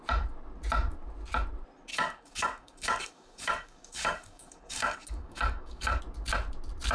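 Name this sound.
knife chopping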